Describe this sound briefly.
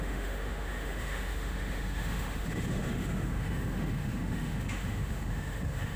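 Wind buffeting the microphone of a phone carried on a moving bicycle, an uneven low rumble.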